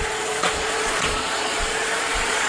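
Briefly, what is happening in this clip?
Vacuum cleaner switched on with a click.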